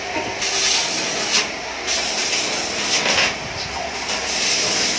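Electric arc welding on a steel exhaust pipe joint: the welding arc crackles and hisses in a short run of about a second, stops briefly, then runs again from about two seconds in.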